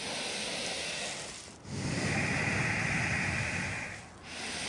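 Deep audible breathing held in a yoga pose: a long breath, then a longer, louder one starting about two seconds in, and the next breath beginning near the end.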